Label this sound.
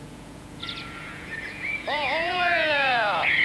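bird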